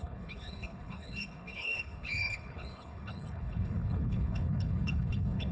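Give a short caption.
Bald eagle giving alert calls.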